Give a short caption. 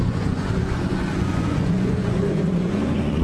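BMW M2 engine and road noise heard from inside the cabin while driving.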